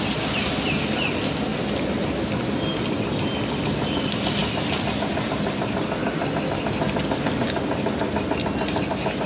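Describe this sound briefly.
Outdoor background.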